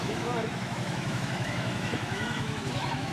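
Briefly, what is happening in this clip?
A motor vehicle engine running steadily at low revs.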